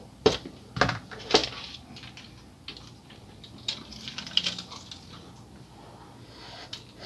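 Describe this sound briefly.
Irregular clicks and light knocks of a laser-printer fuser assembly's plastic housing and parts being handled.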